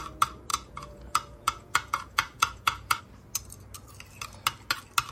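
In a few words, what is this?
stirring utensil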